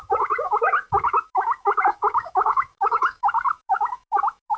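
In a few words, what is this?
guinea pig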